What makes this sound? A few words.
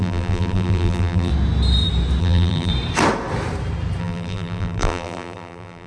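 firework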